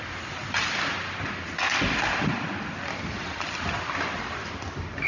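Ice hockey game play in a rink: steady rink noise with sharp knocks about a half and one and a half seconds in. A steady high whistle tone starts near the end.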